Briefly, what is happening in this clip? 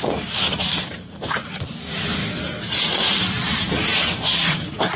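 Pages of a large hardcover book being turned by hand, one after another.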